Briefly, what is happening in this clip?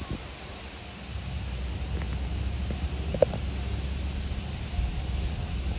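Steady high-pitched drone of an insect chorus outdoors, with faint short chirps in the background.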